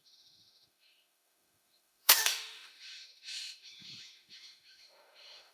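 A 5.5 mm M16 air rifle fires a single sharp shot about two seconds in. Birds chirp before and after it.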